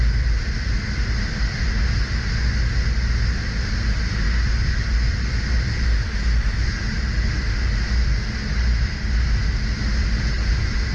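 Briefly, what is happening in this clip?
Snowmobile engine running steadily at a constant speed, mixed with wind noise rumbling on the helmet camera's microphone.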